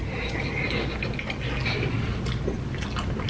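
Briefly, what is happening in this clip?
Close-up chewing of a mouthful of cheese-stuffed Chicago deep-dish pizza: wet mouth sounds with many short smacks and clicks at irregular intervals.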